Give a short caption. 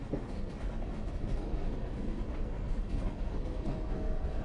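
A train passing on the rails: a steady rumble with the clickety-clack of wheels over rail joints.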